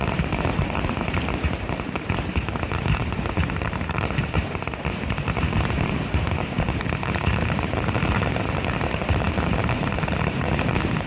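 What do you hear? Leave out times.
Fireworks display.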